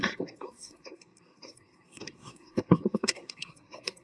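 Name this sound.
pocket watch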